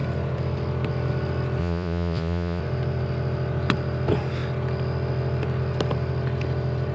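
A steady low engine hum, like a vehicle idling, with a few light clicks and taps as a backup camera is pushed into a plastic shark-fin housing.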